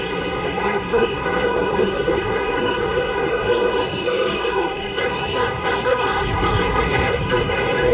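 Many car horns sounding at once in a traffic jam, held and overlapping into a steady chord of several pitches: celebratory honking for Russia's victory over Spain. Low traffic rumble grows louder over the last few seconds.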